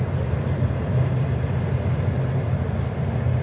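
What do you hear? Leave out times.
Steady low drone of a Viking river cruise ship's engines as the ship passes close by, even throughout.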